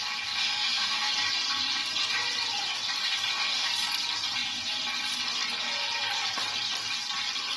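Whole spices for a tempering sizzling steadily in hot coconut oil in a large aluminium pot.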